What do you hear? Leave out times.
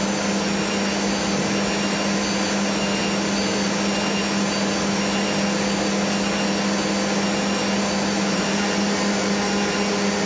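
CNC milling machine running, its spindle milling a metal pattern block: a steady machine drone with a constant low hum.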